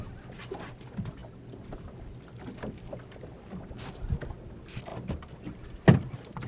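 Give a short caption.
Water lapping and slapping against a small boat's hull on choppy water.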